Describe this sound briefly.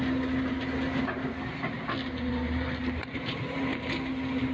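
Hydraulic excavator's diesel engine and hydraulics working, heard from inside the cab, with a steady hum and a low rumble that swells and eases as the machine takes load. Stones knock and clatter as the bucket digs into the rubble pile and loads the dump truck.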